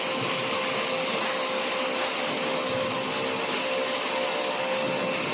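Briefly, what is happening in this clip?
Angle grinder running steadily, grinding the welds on a steel tube frame: a constant whine over an even hiss.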